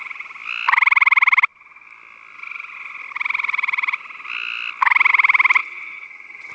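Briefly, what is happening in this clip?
Gray tree frogs calling.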